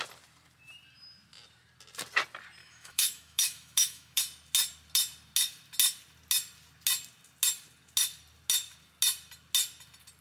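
A peg hammer driving a tent peg into gravel ground: a few single blows, then a steady run of sharp, ringing metal strikes at about two and a half a second, ending with one or two last blows.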